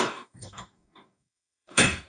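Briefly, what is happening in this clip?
Cast-iron bench vise being loosened: its T-handle is turned and the jaws open, giving a series of separate metal knocks and scrapes.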